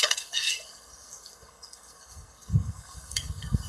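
A few light clinks of chopsticks and a spoon against a ceramic noodle bowl, then a quiet stretch. About two and a half seconds in, an uneven low rumbling starts, with a couple of small clicks.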